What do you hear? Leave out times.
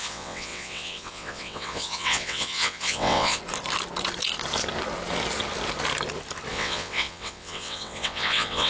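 Close-miked biting and chewing of a giant cheese ball.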